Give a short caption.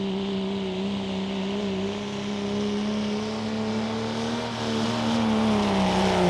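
Turbocharged diesel pickup engine under full load pulling a sled.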